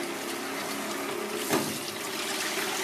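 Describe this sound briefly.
Kitchen tap running into a bowl while goose barnacles are rinsed and rubbed by hand, their shells knocking together.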